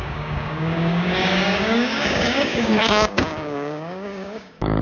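Turbocharged Chevy Cruze 1.8 four-cylinder accelerating hard in first gear past the microphone, its engine note climbing. A little after three seconds in comes a sharp bang as it flat-foot shifts into second with the ignition cut, sounding like fireworks. It then pulls away at a lower, falling pitch.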